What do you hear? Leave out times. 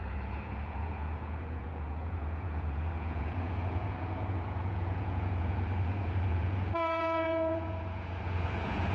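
TCDD DE22000-class diesel-electric locomotive approaching and passing with a passenger train.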